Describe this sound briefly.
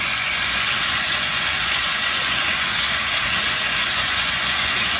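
Hot water from a kitchen tap pouring onto a frozen plastic tub in a stainless steel sink, a steady splashing rush.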